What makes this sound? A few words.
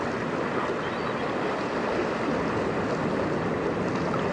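wind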